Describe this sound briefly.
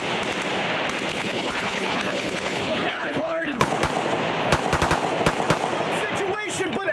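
Heavy, close gunfire.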